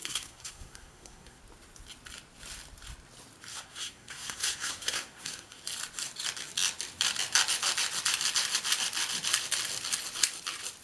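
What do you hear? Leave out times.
Pole saw sawing back and forth through the fibrous seed stalk of a Trachycarpus wagnerianus palm.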